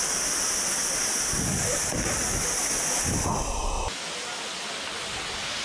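Waterfall rushing steadily into a pool, with two low rumbles about a second and a half and three and a half seconds in. About four seconds in it drops to a softer, duller rush.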